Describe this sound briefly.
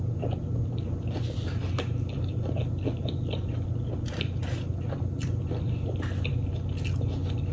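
A person biting into a soft shrimp taco and chewing it, with many small scattered mouth clicks, over a steady low hum.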